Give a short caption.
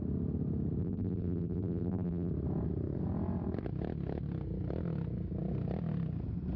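Yamaha Raptor 700R ATV's single-cylinder four-stroke engine running on throttle over a rough dirt trail, heard from the rider's helmet camera, with rattles and scrapes from the bumpy ground.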